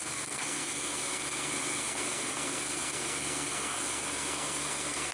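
Steady low mechanical hum with a faint hiss, broken by a couple of faint clicks about half a second in and near the end.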